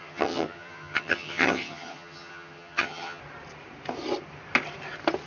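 Flat metal spatula scraping and knocking against a kadhai as semolina is stirred while it roasts in ghee: a series of short, irregular scrapes.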